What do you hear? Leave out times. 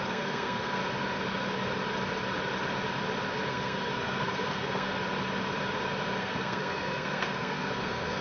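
A pan of tteokbokki boiling on the stove, under a steady mechanical hum with a constant mid-pitched tone.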